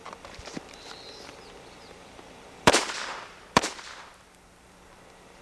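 Firecrackers going off: a few faint pops and crackles, then two loud, sharp bangs about a second apart.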